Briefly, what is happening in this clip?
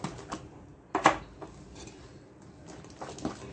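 A utensil being worked through thick, heavy butter-cake batter in a glass bowl: irregular clicks and scrapes against the glass with soft squelches of batter.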